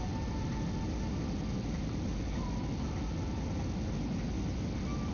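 Steady jet airliner cabin noise: a constant low rumble of the engines and rushing air, heard from inside the cabin during the approach to landing.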